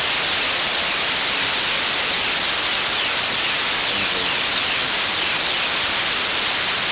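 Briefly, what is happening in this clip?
Loud, steady static hiss from a fault in the meeting's audio feed, drowning out the room.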